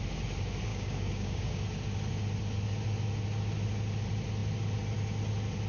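Single-engine propeller airplane's engine and propeller droning steadily, heard from inside the cockpit on final approach to landing, with a steady hiss over the low drone.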